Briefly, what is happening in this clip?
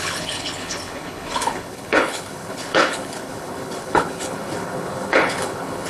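Bonito broth trickling from a glass jug into a stainless saucepan.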